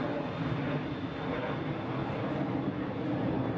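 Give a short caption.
Twin-engine business jet on its takeoff roll and liftoff.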